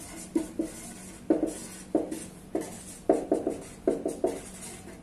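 Marker pen writing on a paper sheet: a series of short squeaky strokes, with a quick run of strokes a little after halfway. A faint steady hum lies underneath.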